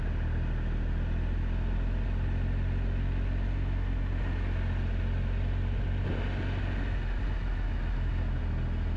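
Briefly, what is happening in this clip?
Triumph Tiger Explorer 1200's three-cylinder engine running with a steady low rumble as the motorcycle rides at town speed, heard from on the bike.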